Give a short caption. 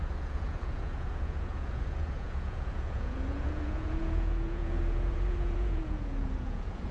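Car driving along a city street: a steady low rumble of engine and road noise.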